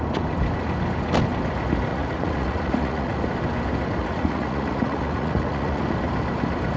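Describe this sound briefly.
City street ambience at night: a steady hum of traffic noise.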